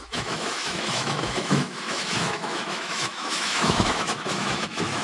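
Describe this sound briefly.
Blue paper shop towel rubbing over the painted metal head and belt cover of an old AMT drill press.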